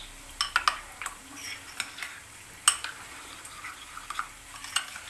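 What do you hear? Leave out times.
Metal cutlery stirring chicken pieces through a thick cream-and-yogurt marinade in a bowl.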